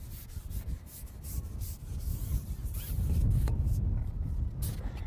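Close rubbing and rustling handling noises, with wind buffeting the microphone as a low rumble that grows stronger about halfway through.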